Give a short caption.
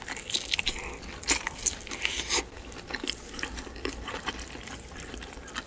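Close-miked chewing of a dumpling and cold noodles, with small wet mouth clicks throughout.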